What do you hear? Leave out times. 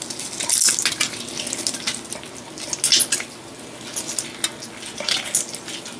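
Hand-squeezing a lemon over salmon on aluminium foil: scattered soft rustles, crinkles and small clicks.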